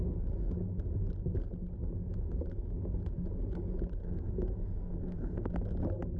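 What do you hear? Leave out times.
Ride noise from a cyclocross bike ridden off-road: a steady low rumble with many small rattles and clicks throughout.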